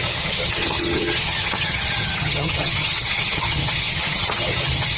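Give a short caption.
Dried salted fish (tuyo) frying in shallow oil in a wok: a steady sizzle.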